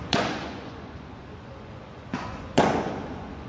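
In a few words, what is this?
catcher's mitt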